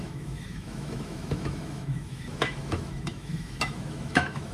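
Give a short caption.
Glass and ceramic dishes clinking and knocking as they are handled in a dish drainer, in short separate clicks.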